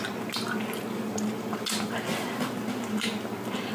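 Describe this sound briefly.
A person chewing a mouthful of pickled hot pepper, faint, with a few sharp little clicks scattered through.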